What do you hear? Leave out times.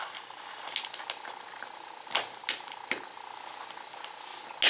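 Plastic guitar pick prying around the seam of a SanDisk Sansa Clip+ MP3 player's snap-fit plastic case: irregular sharp plastic clicks and snaps as the case clips pop and catch.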